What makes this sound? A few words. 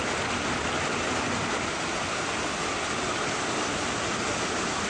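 stream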